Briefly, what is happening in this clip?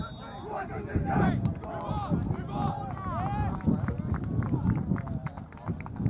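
Indistinct shouting from players and spectators across an outdoor soccer field, with many short knocks and thuds throughout.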